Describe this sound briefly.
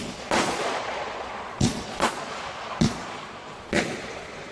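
A 19-shot Shogun fireworks multishot cake firing.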